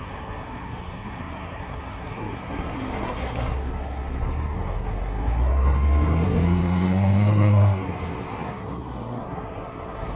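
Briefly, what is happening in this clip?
Diesel semi-trucks running on the highway.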